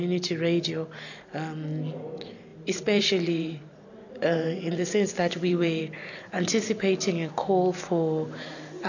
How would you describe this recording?
Sharon Sithole, working in the advocacy office of Radio Dialogue, tells how the women participate in the community radio’s activities locally.